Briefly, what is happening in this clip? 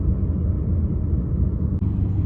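Steady low rumble and hum heard from inside a parked car.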